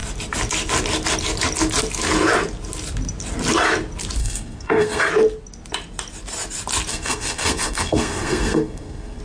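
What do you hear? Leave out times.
Kitchen knife sawing through raw pork neck on a wooden cutting board: irregular rasping strokes, with the blade now and then knocking on the board. The sharpest knock.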